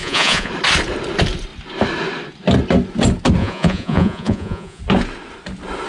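Footsteps and handling on a wooden cabin porch: a run of sharp knocks and thumps on the boards, the loudest a little after four and a half seconds in.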